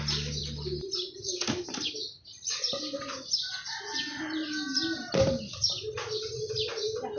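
Small birds chirping busily with many short, high calls, and a single sharp knock about four and a half seconds in.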